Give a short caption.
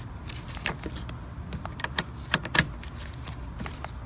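Steel combination wrench turning a seatbelt anchor bolt a little at a time by hand: scattered sharp metallic clicks and clinks as the wrench is moved and reset on the bolt head, over a low steady hum.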